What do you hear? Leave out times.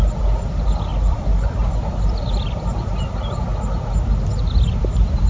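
Outdoor ambience.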